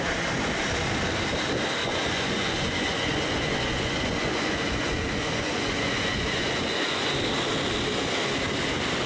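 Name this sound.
train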